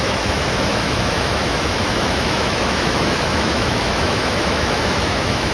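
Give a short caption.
Marokopa Falls, a large waterfall in heavy brown flow, giving a steady, dense rushing of falling water.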